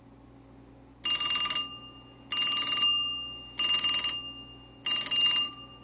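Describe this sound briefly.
Western Electric Trimline telephone's ringer bell, out of the phone, struck by its small plastic hammer with its repaired hammer mechanism.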